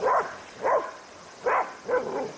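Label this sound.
dog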